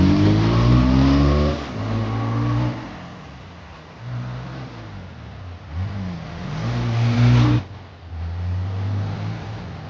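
Bajaj Pulsar 220F's single-cylinder engine revving, its pitch rising and falling several times, then dropping sharply in level about seven and a half seconds in and running on lower.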